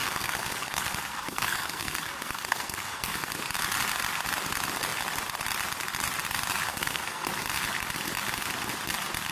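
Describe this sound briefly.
Kerala festival fireworks (vedikkettu): a dense, continuous rapid-fire crackle of firecracker bursts.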